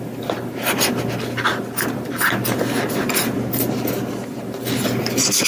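Fingers handling a sticker on a Hobonichi planner page: a few faint paper ticks and rustles, then, from about five seconds in, a quick run of rubbing strokes as the sticker is pressed and smoothed down onto the paper.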